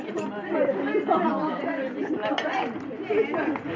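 A group of voices chattering and talking over one another.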